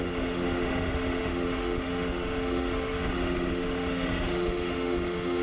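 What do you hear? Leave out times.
Lambretta scooter's single-cylinder two-stroke engine running at a steady cruising speed, with wind rumbling on the microphone.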